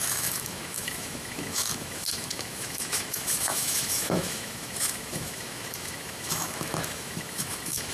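Carving knife slicing into basswood by hand: faint, scattered short scrapes and small clicks as chips are cut, the sharpest about one and a half and three and a half seconds in.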